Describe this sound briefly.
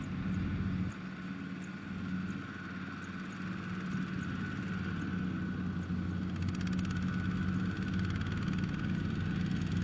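Kubota RT120 power tiller's single-cylinder diesel engine running under load as the walk-behind tractor pulls its trailer through mud, with a steady high whine alongside; the engine note shifts abruptly a few times.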